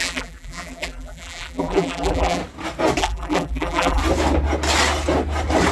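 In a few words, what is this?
wood scraping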